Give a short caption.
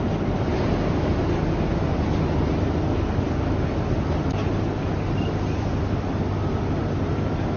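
Steady rumble of engines and machinery around a container ship at the quayside, with a few faint knocks.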